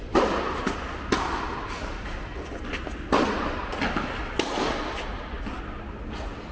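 Head Pro tennis balls struck by rackets and bouncing on a hard indoor court during a rally: several sharp, echoing pops, the loudest about half a second in and about three and a half seconds in.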